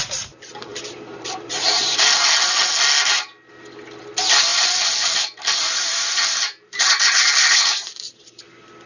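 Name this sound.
hand tool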